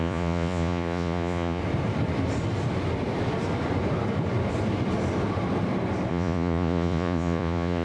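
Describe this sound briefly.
Electric multiple-unit passenger train running along the platform, a steady rumble of wheels and running gear with a thin constant whine and scattered clicks of wheels over rail joints.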